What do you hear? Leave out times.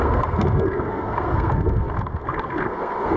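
Underwater noise on a diver's camera: muffled rushing and gurgling water with irregular low thumps.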